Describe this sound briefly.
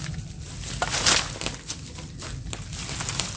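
Dry leaves crackling as they burn in a small leaf fire, mixed with the crinkle of dry leaves being handled.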